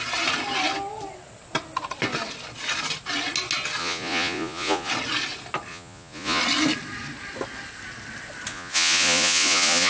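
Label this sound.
frying pot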